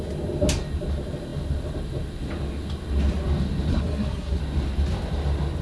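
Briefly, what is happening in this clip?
Commuter train pulling away from a station, heard from inside the carriage: a low running rumble that builds as the train gathers speed.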